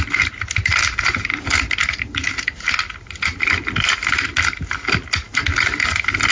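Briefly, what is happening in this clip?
Plastic 2x2 Rubik's cube being turned by hand: rapid clicking and clacking of its layers in bursts, with brief pauses between runs of turns.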